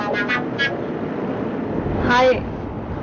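Steady engine and road noise of a moving bus, heard inside the cabin under the voices.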